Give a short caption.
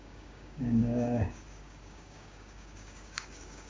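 Pencil faintly scratching on drawing paper as it shades.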